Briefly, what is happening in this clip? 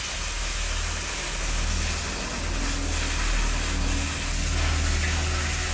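Angle grinder biting into a long steel bar, a steady hiss of the abrasive disc on steel over the motor's hum.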